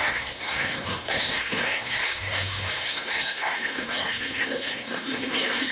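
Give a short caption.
Fish frying in hot oil, a steady crackling sizzle.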